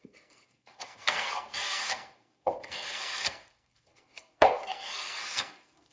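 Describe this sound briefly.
Hand plane taking repeated shaving strokes along the edge of a wooden board. Each pass is a short rasping cut.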